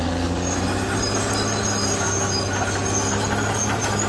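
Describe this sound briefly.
Caterpillar D6R XL bulldozer's diesel engine running hard.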